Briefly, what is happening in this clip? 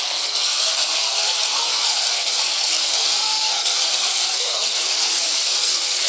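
Large audience applauding steadily, with some cheering voices in the crowd.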